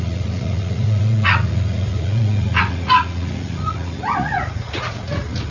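A dog barking three short times, then a wavering yip a little past halfway, over a steady low hum.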